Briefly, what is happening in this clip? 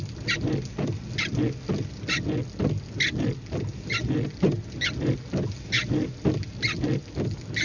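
Rain pattering on a car parked with its wipers running.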